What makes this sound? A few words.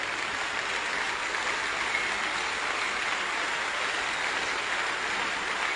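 applause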